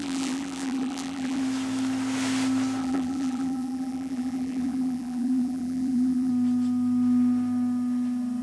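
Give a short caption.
A low sustained drone holding one note, with fainter held tones above it that change pitch slowly.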